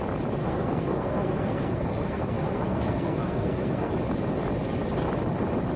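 Steady running noise of a passenger express train in motion, heard from on board.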